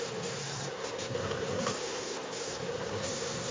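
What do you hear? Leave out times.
Gravity-feed airbrush hissing in many short bursts of air as the trigger is worked, spraying fine black lines, over the steady hum of the small airbrush compressor.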